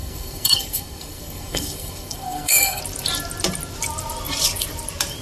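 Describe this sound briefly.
Metal spoon stirring through broth in a stainless steel wok, clinking sharply against the pan a few times.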